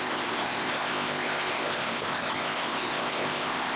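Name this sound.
river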